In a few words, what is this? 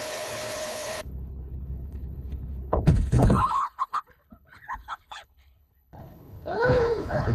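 vacuum cleaner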